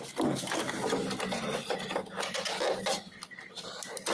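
Irregular clicks and knocks of hands handling the plastic wiring coupler and hoses on a diesel fuel filter housing, working the coupler loose.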